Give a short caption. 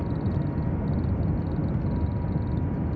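Steady loud running noise inside the cabin of the Shanghai Maglev, a Transrapid maglev train, at high speed, with a faint whine that rises slowly in pitch as the train gathers speed toward 300 km/h.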